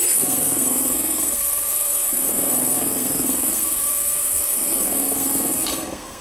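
Electric scooter hub motor spinning its wheel with no load: a whine rises quickly in pitch, then holds steady for about five seconds. Near the end the power cuts and the whine falls slowly in pitch as the wheel coasts down.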